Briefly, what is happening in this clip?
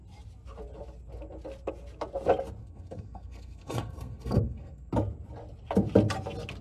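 Metal engine valve cover being knocked loose and lifted off the cylinder head.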